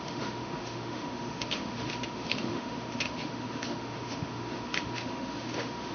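Cat biting and batting at a Cat Dancer wand toy, its rolled cardboard ends making scattered light clicks and crinkles at irregular moments.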